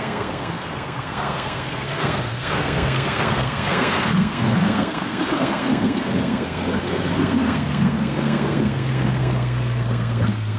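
An off-road 4x4's engine runs hard under load as the vehicle churns through mud and water, with splashing and tyre noise over it. The engine note holds steady, then rises near the end.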